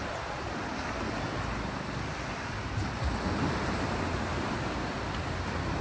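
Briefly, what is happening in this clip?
Sea surf: small waves breaking and washing up a sandy beach, a steady noise without pause.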